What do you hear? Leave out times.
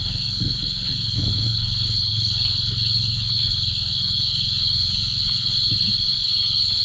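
Crickets trilling in a steady high-pitched chorus, with a few scattered knocks of a metal ladle against a wok as it is stirred.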